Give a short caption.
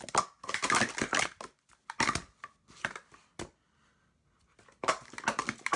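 Hard plastic sport-stacking cups (Speed Stacks) clattering rapidly as they are upstacked and downstacked in timed 3-6-3 runs.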